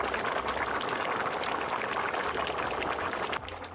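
Rice and water boiling hard in a large aluminium pot, a dense bubbling and crackling that cuts off shortly before the end.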